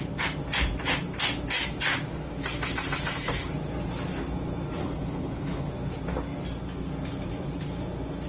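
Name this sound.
scraping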